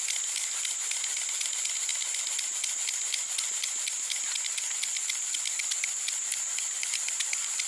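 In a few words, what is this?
stick rubbing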